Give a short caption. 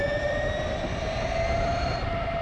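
Ather 450X electric scooter's motor whining as it rides at around 50 km/h.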